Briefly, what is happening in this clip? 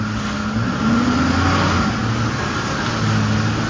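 Ford F-150 pickup's engine running as the truck creeps forward at low speed.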